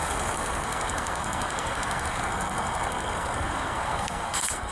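Steady hum and hiss of city traffic, with a low rumble, and a few sharp clicks near the end.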